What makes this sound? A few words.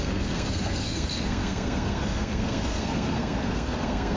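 freight train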